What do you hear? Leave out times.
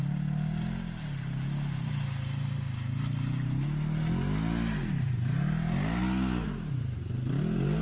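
Side-by-side UTV engine revving hard while the machine spins donuts in mud.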